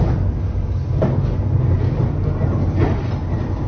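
Steady low mechanical rumble of bakery equipment, with a few light knocks and one loud thump near the end.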